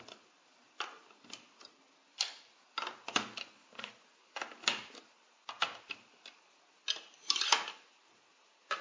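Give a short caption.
Large plastic building bricks clicking and clacking as they are pressed together and handled on a table.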